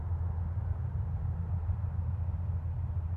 Veerweg, Bronkhorst, Netherlands - Kunstgemaal Boot.
Ramblers, boat, distant traffic
Zoom H1.